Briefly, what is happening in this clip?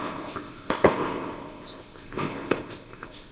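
Tennis ball being struck back and forth with rackets and bouncing on an indoor hard court during a rally. Each hit is a sharp knock, ringing briefly in the hall.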